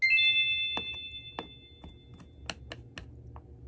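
A bright, bell-like ding rings out and fades over about a second and a half, followed by a scattering of light clicks and taps.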